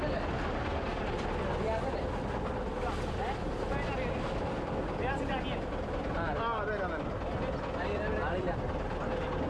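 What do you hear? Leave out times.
A boat engine running steadily, a constant low drone with a steady hum, while people talk over it.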